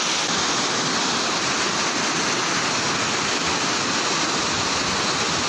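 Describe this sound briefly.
Fast, swollen muddy stream rushing over rocks, a loud steady rush of water.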